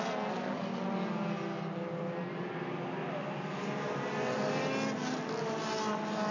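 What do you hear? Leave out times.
A pack of pure stock race cars running laps on a short oval, many engines at once, each rising and falling in pitch as the cars accelerate off the turns and pass by, with a little tyre squeal.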